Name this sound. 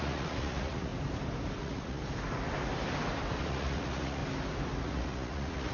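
waves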